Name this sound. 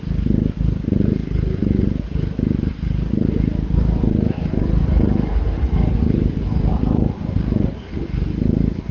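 cat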